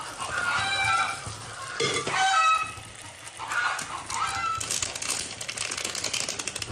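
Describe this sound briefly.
Kitchen cooking sounds.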